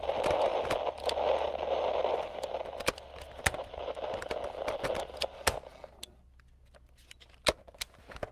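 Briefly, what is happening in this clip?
Light radio static from a vintage AM/FM portable cassette-recorder radio.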